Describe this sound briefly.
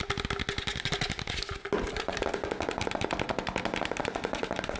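Fast fingertip tapping on a black plastic tub held right at the microphone: a dense, continuous stream of quick taps.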